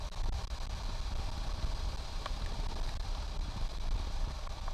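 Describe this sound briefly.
Honda CB750 inline-four motorcycle heard from the rider's seat.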